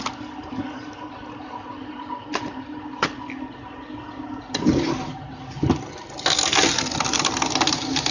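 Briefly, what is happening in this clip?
Motor-driven screw cone log splitter running with a steady hum, broken by sharp cracks of wood.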